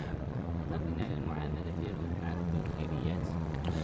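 Steady outdoor street noise with road traffic running, and faint voices in the background.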